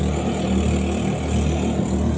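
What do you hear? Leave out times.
Outrigger fishing boat's engine running steadily under way, with water rushing along the hull.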